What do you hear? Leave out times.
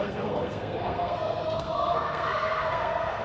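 Badminton play in a large, echoing sports hall: sharp racket hits on shuttlecocks and the players' shoes squeaking on the court floor.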